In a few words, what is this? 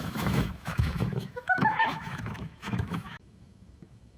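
sled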